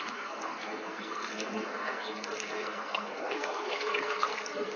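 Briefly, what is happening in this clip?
Small ripples lapping and trickling against a rock at the water's edge, full of little splashes and drips.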